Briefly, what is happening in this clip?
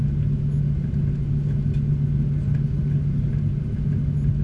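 Boeing 737 jet engines idling, heard inside the passenger cabin as a steady low hum with one constant drone.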